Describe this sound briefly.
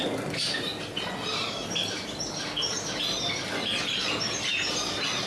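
Many small caged birds chirping together, a dense overlapping chatter of short high calls.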